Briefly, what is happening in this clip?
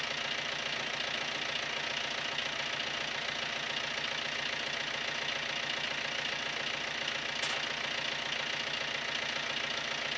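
John Deere tractor engine idling steadily.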